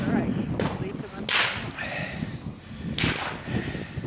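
Fireworks cracking in a burning Christmas tree: sharp reports, with two loud ones about a second and a half and three seconds in, over the steady crackle of the fire.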